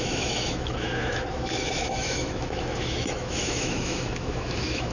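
A person chewing a mouthful of shepherd's pie and breathing through the nose, soft hissy breaths every second or two, with a single faint click about three seconds in.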